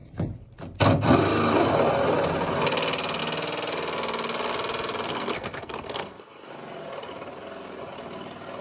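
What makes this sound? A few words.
hole saw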